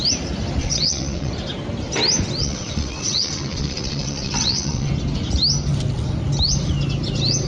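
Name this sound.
bird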